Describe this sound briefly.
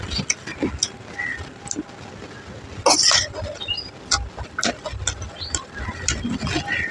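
Steel spoon scraping and clinking on a steel plate, with crisp chewing of puffed rice (muri) mixed with ghugni.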